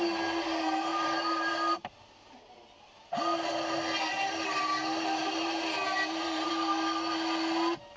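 Bosch cordless compact circular saw cutting plywood, trimming an overhanging panel edge. Two runs, a short one of about two seconds and a longer one of about four and a half seconds, each with a steady motor whine under the cutting noise, starting and stopping abruptly.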